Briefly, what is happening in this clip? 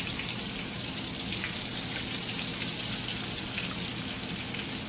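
Rolled tortilla taquitos frying in hot oil in a skillet: a steady sizzle with scattered small crackles and pops.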